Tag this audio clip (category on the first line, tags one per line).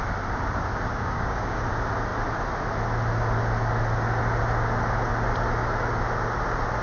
Soundscapes > Nature
soundscape
natural-soundscape
field-recording
alice-holt-forest
nature